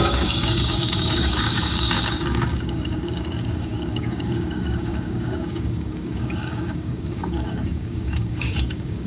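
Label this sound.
water tap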